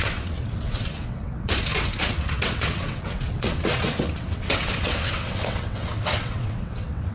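Thin plastic plant pot crackling and clicking as it is squeezed and flexed to loosen the root ball, with loose potting soil spilling and pattering onto the table as the pot is tipped. The crackling is densest in the middle of the stretch.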